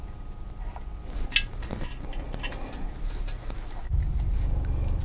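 A nylon zip tie and a plastic ignition coil being handled, with a few faint clicks, then a short rasping burst near the end as the zip tie is pulled tight through its ratchet around the bicycle frame.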